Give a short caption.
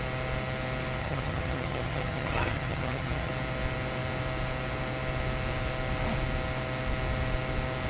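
Steady electrical hum with several high, even tones, broken by a few faint ticks of a wooden stick stirring inside a small plastic lotion bottle.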